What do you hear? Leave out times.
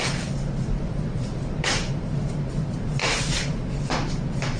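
Hands kneading soft cold porcelain clay dough against a stainless steel bowl: several short, sharp smacks at irregular intervals as the dough is pressed down and pulled back off the steel, over a faint steady hum.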